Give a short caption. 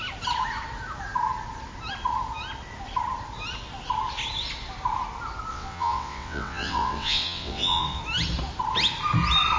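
Forest birds calling.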